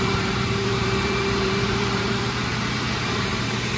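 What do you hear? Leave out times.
Steady mechanical hum: a low drone under an even hiss.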